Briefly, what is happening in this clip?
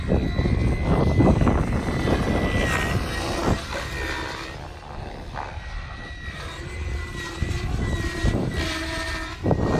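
Kraken electric RC helicopter in flight.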